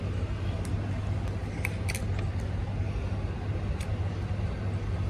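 Steady low room hum, with a few light clinks of metal spoons against the dish.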